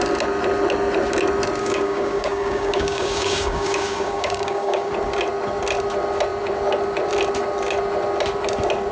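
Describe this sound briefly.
Magnasonic FS81 film scanner running, its motor humming steadily while the frame-advance mechanism clicks regularly as it steps the film through frame by frame.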